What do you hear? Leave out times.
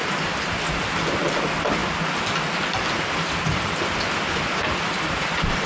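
Steady rain falling, with a few sharp ticks standing out above it.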